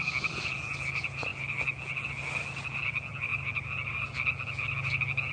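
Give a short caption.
A dense chorus of frogs calling continuously, faint, their many overlapping calls merging into one unbroken trill. A steady low hum lies underneath.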